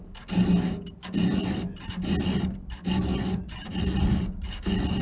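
Round file rasping through the cutter teeth of a McCulloch chainsaw chain, pushed in even strokes about every three-quarters of a second to sharpen a dull chain.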